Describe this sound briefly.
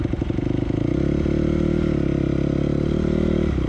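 2007 Honda CRF four-stroke motocross bike with a dual Akrapovič exhaust running: idling.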